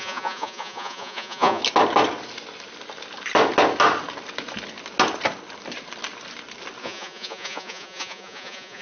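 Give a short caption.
Eggs being cracked on the edge of a skillet.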